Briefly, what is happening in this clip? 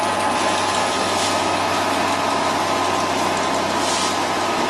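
Class 67 diesel locomotive's two-stroke V12 engine running steadily as it hauls a rake of passenger coaches out of the station, the coaches rolling past with a few faint clicks.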